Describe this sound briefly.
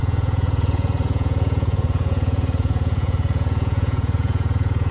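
Honda Rubicon 500 ATV's single-cylinder four-stroke engine running at a steady, even pace while riding, a constant low drone with no changes in speed.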